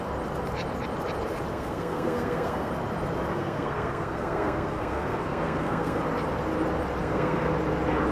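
Distant engine droning steadily, growing gradually louder through the second half.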